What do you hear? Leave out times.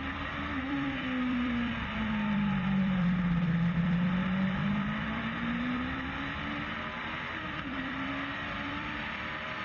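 Track car's engine heard from the car itself while lapping a circuit, its pitch rising and falling several times as it accelerates and lifts through corners.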